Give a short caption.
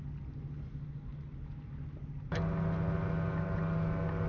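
Bass boat's electric trolling motor humming steadily.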